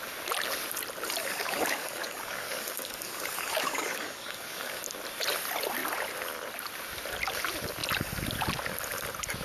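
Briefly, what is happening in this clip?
Kayak paddle dipping and pulling through calm water, with drips and small splashes off the blades as many quick, irregular ticks.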